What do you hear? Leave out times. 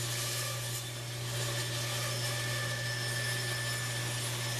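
Delta 14-inch bandsaw, freshly rebuilt with a new upper wheel bearing and thrust bearings, running with a steady hum and whine while its blade cuts through blocks of wood in test cuts. The cutting noise eases off briefly a couple of times as the wood is repositioned.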